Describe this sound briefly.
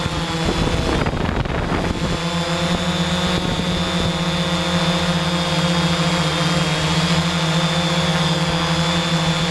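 Electric multirotor drone's motors and propellers, heard from its onboard camera.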